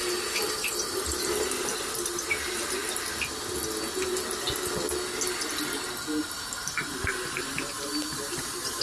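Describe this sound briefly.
Thin stream of water from a bathroom tap running into the sink basin, faint and steady, with small splashes and ticks as it falls onto a drinking cat's head.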